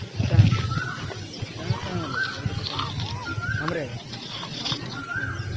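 A bird calling over and over, one short clear note about once a second, faint.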